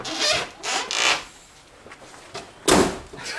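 Scraping and rustling as a large tractor tyre on its steel rim is handled, then one heavy thud about two and a half seconds in as it is set down.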